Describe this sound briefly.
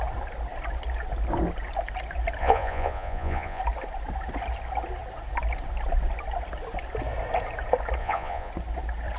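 Muffled underwater noise picked up by a camera in its housing on a speargun: a steady watery hiss and low rumble, with a few short knocks.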